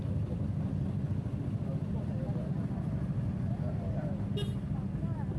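An engine running steadily at a constant low speed, a low hum, with a short sharp click near the end.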